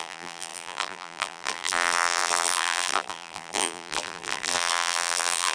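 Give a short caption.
Cordless impact driver with a socket backing 3/8-inch Titen HD concrete screw anchors out of the ground one after another.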